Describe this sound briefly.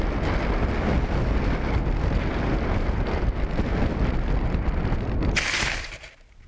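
Loud wind rush and buffeting on a model aircraft's onboard camera microphone in low, fast flight.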